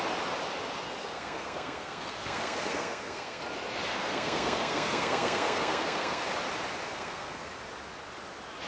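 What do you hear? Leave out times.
Small waves breaking and washing up a sandy beach.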